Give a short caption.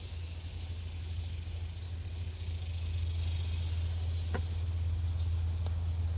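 Skirt steak sizzling on a grill over a wood fire: a steady high hiss with a few sharp pops.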